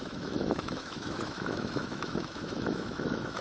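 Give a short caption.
A harnessed dog team running on a dirt track: many quick paw footfalls mixed with the crunch and rattle of the rig they pull over the gravelly ground.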